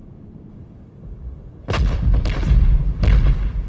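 Battle gunfire: a low rumble, then about two seconds in a loud run of irregular shots and heavy booms begins.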